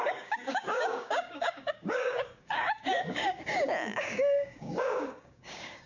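A dog barking repeatedly, a series of short barks with brief pauses between them.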